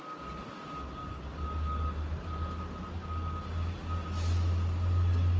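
A heavy vehicle's engine running with a deep hum that grows louder through the second half. Over it, a repeating high-pitched reversing beeper sounds, and there is a brief hiss about four seconds in.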